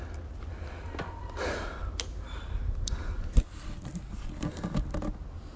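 Wind rumbling on the microphone, with scattered crunches and knocks and one sharp thump about three seconds in.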